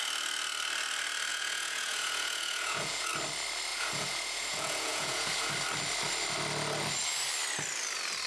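Corded DeWalt reciprocating saw cutting through a seized, corroded old tub drain pipe from below, with a steady motor whine; near the end the motor pitch falls as the saw winds down.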